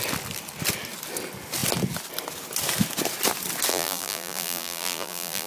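Footsteps pushing through dense leafy undergrowth: irregular snaps, crunches and rustles of leaves and twigs underfoot.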